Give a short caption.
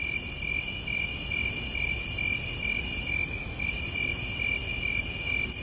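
Chorus of tropical jungle insects, cicadas among them.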